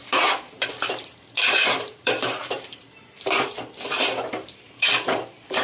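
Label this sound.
spoon and pot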